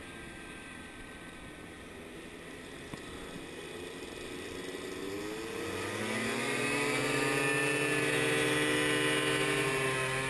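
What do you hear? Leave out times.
Moped scooter engine running under way, its pitch climbing and dropping as the throttle is opened and closed, over a steady wind rush.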